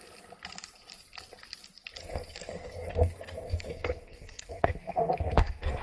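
Underwater noise picked up through an action camera's waterproof housing during a night dive: a low, uneven rumble of water moving and the camera being handled, with many sharp clicks and knocks. The sound grows louder about two seconds in.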